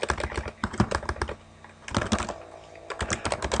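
Computer keyboard typing: quick runs of key clicks in three bursts, with short pauses between them.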